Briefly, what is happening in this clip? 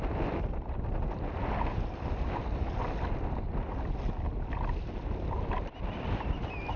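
Strong wind buffeting the microphone, over water splashing and rushing along the hull of a kayak on choppy sea.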